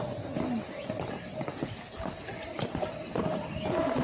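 Footsteps on a hard trail surface, sharp irregular steps about every half second.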